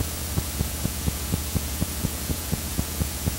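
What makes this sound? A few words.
electrical hum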